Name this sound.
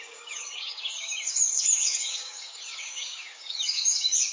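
birds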